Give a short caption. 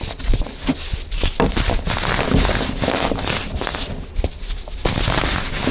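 Hands crushing and snapping dried baking-soda blocks moulded in soap cases.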